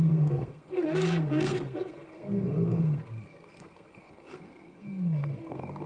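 Lion roaring in a series of deep, short grunts about one a second, each sliding slightly down in pitch, with a pause of a second or two in the middle. Two short noisy crashes come about half a second in.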